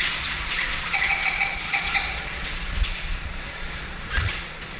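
Indoor airsoft arena ambience: scattered sharp clicks and knocks over a steady low hum, a brief steady tone a little over a second in, and a heavy thud about four seconds in.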